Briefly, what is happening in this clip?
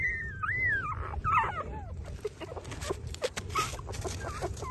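Newborn puppies squeaking and whining while they nurse: many short, high-pitched arching cries, one after another, with scattered clicks between them.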